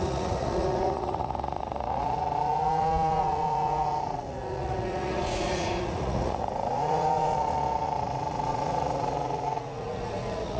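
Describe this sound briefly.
Onboard sound of a minimoto racing minibike's small engine, revs climbing in a rising whine along each straight and dropping away into each corner, over and over.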